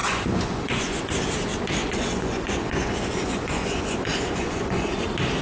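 Chalk writing on a blackboard: a string of faint, short taps and scratches as letters are written.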